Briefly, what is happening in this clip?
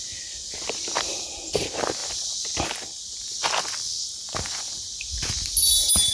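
Irregular soft footsteps on grass and mulch over a steady high background hiss.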